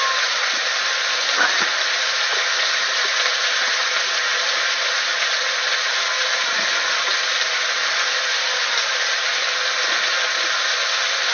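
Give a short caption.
Pork curry frying in a pan.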